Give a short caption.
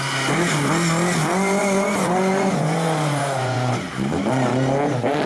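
Rally car engines revving hard and changing gear as the cars pass at speed, with some tyre squeal, in four short stretches split by abrupt cuts to silence.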